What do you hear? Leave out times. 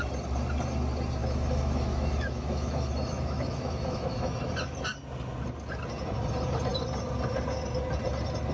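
Heavy diesel earthmoving machinery, a dump truck and a crawler bulldozer, running steadily under load as a load of sand is tipped and pushed, with a couple of brief high squeals late on.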